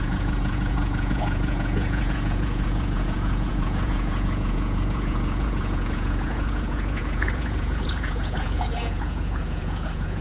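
A boat engine idling as a faint, steady low hum, with faint water trickling and splashing over it.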